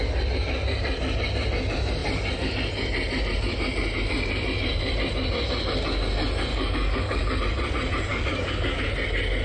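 LGB G-scale model trains running on garden track, with a steady rolling sound of wheels on the rails and motor hum.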